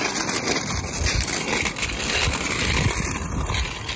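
Kick scooter's small wheels rolling over rough asphalt, a steady gritty noise, with wind buffeting the microphone in irregular low thumps.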